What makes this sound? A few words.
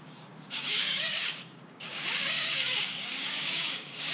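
RC car motor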